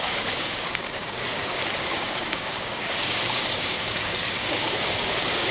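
Steady hiss of the recording's background noise, with a few faint clicks.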